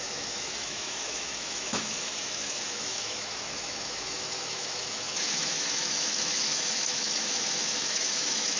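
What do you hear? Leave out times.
Whirlpool top-load washing machine filling with water.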